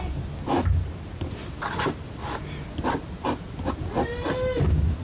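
Fine-tip ink pen scratching across paper in short, quick strokes, about a dozen faint strokes a few tenths of a second to a second apart, as spiky hair is inked in.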